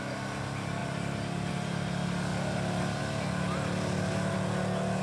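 1976 Ford F-250's stock gasoline engine running hard under load as it drags the weight sled, holding a steady pitch and growing slightly louder through the pull.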